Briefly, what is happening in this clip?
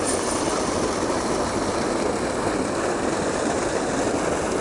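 Steady rushing of water pouring from a spillway outflow pipe into a creek pool.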